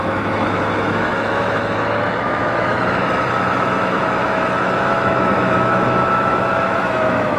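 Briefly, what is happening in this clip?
Kubota tractor's diesel engine running under load as it drags a trailer through a muddy rice field.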